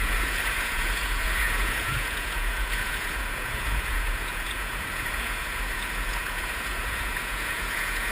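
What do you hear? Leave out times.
Steady rush of river rapids with water splashing against a kayak, a few louder splashes scattered through, over a low rumble.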